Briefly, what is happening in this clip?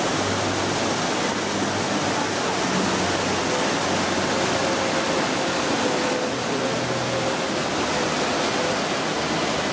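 Waterfall, water rushing steadily with an even, unbroken hiss.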